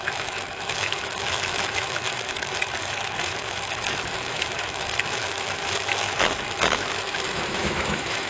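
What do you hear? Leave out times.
Steady road and tyre noise from a moving bicycle, with knocks and rattles as it rolls over a paving-block path. Traffic passes on the street alongside.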